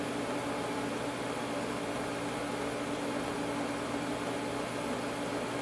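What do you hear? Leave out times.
Pulsed TIG welding arc on thin-wall stainless tube, run autogenously at full pedal: a steady hiss with a low hum underneath, unbroken.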